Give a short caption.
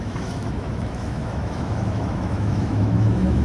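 Wind rumbling on the microphone.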